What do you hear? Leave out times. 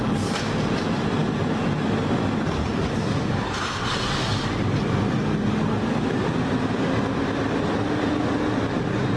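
Natural-gas-powered automated side-loader garbage truck running while its arm works the trash carts.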